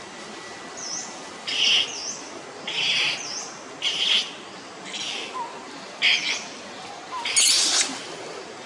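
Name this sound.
animal call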